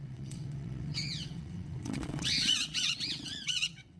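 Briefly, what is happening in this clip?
Pet parrots, Indian ringneck parakeets and cockatiels, squawking in quick runs of short, high calls, pausing now and then.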